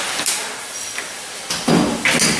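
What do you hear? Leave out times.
A few sudden knocks and clatters of tools and parts being handled during engine installation work, about five in all.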